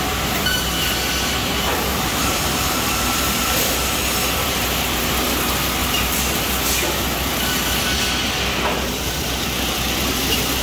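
Sawmill chain transfer conveyors and line machinery running, carrying wooden cants toward a multi-rip saw: steady, loud mechanical noise over a constant low hum.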